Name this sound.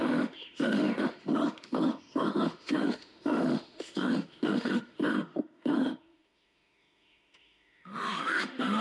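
warthog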